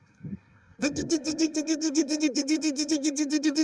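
A man's voice imitating a car engine cranking without starting: a rapid, steady chugging of about seven beats a second that starts about a second in and lasts some three seconds. It stands for a starter turning over an engine that has no fuel.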